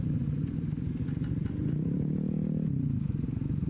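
Race-tuned Honda Scoopy automatic scooter engines running loudly at a drag-race start line. Revs climb about two seconds in and fall back just before the third second.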